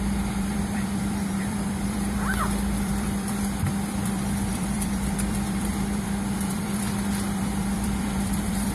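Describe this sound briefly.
Boeing 777-200ER cabin noise while taxiing: a steady engine hum with a low drone and airflow hiss, not rising as in a take-off roll.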